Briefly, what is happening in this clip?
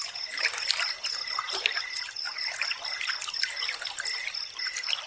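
River water flowing over rocks, with night insects trilling above it.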